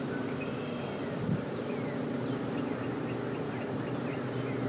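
Outdoor ambience with a bird chirping: scattered high calls, then a run of quick, downward-sweeping chirps from about two seconds in, over a faint steady hum. A single soft thump about one and a half seconds in.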